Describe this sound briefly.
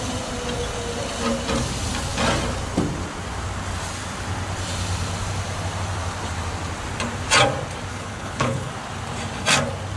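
Gas grill hissing steadily as snakehead fillets are laid on the hot grates.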